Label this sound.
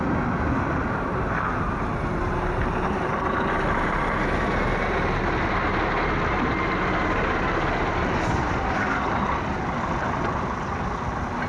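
truck engine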